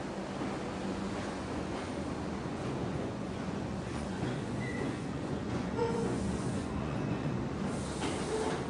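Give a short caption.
New York City Subway R62A train running past the platform: a steady rumble of steel wheels on rail with some clicking.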